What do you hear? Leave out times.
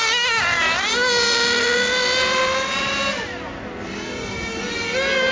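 Small two-stroke nitro engine of a Serpent 720 1:10 RC touring car screaming at high revs and coming off the throttle on track.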